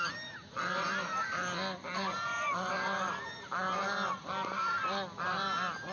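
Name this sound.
goose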